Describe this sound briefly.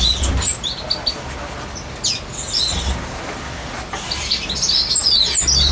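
A mixed flock of small exotic aviary finches chirping, with many short high calls overlapping throughout.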